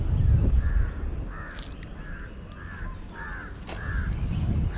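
A crow cawing repeatedly in a run of short calls, about two to three a second, with a brief pause a little past the middle.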